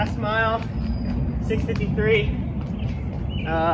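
A person's voice: three short, wavering vocal sounds without clear words, over a steady low outdoor background rumble.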